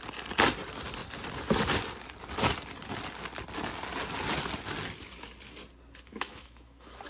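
Packaging being crinkled and torn open around a folded clothing set, with several louder crackles in the first three seconds, then quieter rustling.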